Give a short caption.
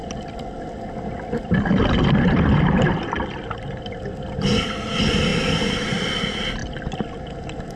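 Scuba diver breathing through a regulator, underwater.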